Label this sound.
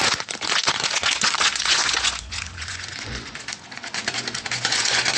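plastic sachet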